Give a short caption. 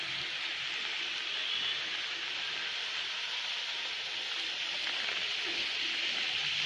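Steady hiss of rain falling on a city street, with traffic passing on the wet road.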